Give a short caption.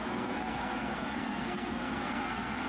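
Loram RG-401 rail grinder passing close by with its grinding stones working the rail.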